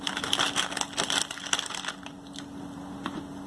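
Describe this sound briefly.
Foil-lined plastic snack bag crinkling and crackling as it is handled and folded closed.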